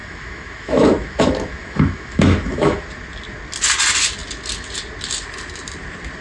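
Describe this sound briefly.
LEGO pieces being handled and pressed together.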